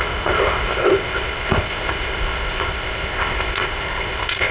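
A few faint clicks and light taps of a metal compass being handled and lifted out of a plastic geometry-box tray, with one duller knock a little before the middle and a sharper click near the end.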